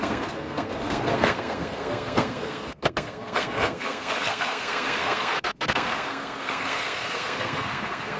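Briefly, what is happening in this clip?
In-car audio of a NASCAR Truck Series race truck crashing.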